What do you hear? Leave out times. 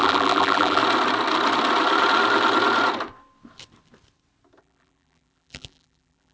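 Bernina B 570 sewing machine stitching a seam in three runs.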